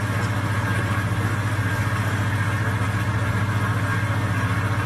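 Aquarium equipment, such as the return pump, running with a steady low hum.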